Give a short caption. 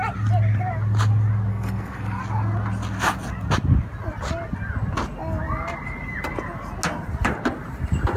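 Playground sounds: a child's voice and voices in the distance, with scattered knocks and light footsteps on a perforated metal play-structure deck.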